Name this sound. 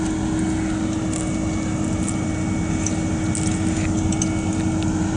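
asphalt paver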